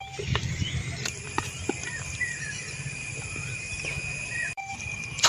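Chicken deep-frying in hot oil sizzles and crackles, then cuts off abruptly just after the start. After that there is faint outdoor background with a few short bird chirps and a thin steady high tone.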